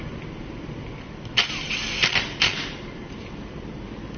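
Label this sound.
impact driver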